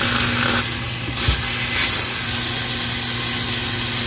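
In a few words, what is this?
frying meat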